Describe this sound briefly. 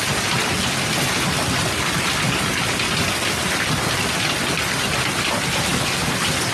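Heavy hailstorm: hailstones pelting grass, pavement and a porch floor, a dense steady patter with many sharp clicks of single stones striking, mixed with rain.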